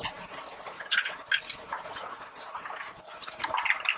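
Steel flange bolts and cup washers being fitted by hand through a UHMW plastic plate into an aluminum skid plate: irregular light metallic clicks and clinks.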